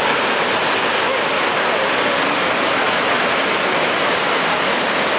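Niagara's Horseshoe Falls: a loud, steady rush of falling water and spray, even and unbroken.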